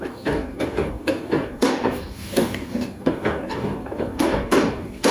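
Irregular light clicks, taps and knocks, a few a second, of metal parts handled during hand work on a motorcycle's rear brake while it is being bled.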